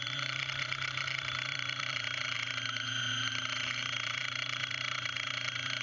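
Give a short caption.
Radio-controlled model helicopter in flight, heard from a camera mounted on its airframe.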